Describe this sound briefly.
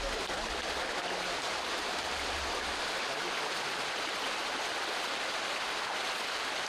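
Shallow forest stream rushing steadily over stones, a constant faint rush of water.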